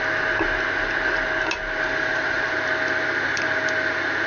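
AnyCubic i3 Mega 3D printer running with a steady whir and a hum. Over it, a few sharp clicks of 3D printed PLA parts being pushed together and handled, the loudest less than two seconds in.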